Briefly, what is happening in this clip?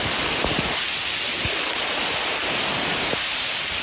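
Heavy rain pouring down on a leafy forest canopy: a steady hiss, with a few sharp ticks of close drops or steps.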